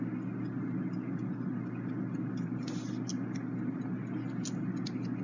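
Westclox Big Ben Chime Alarm clock movement running, its escapement giving quick light ticks over a steady low hum. The balance wheel is swinging weakly in the freshly cleaned but still unoiled movement.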